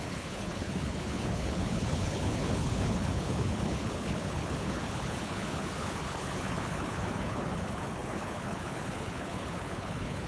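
Ocean surf breaking and washing up a beach: a steady rushing that swells a little about one and a half seconds in, then settles.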